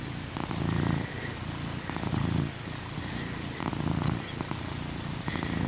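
A domestic cat purring faintly while its head is stroked, the purr swelling and fading with each breath in and out.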